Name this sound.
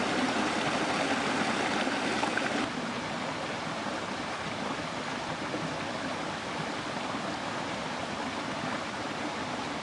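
stream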